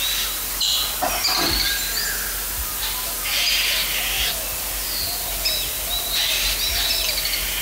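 Forest birds calling in short bursts of chirps and whistles every second or two, among them a maroon oriole.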